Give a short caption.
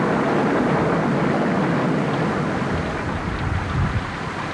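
Storm wind and rain.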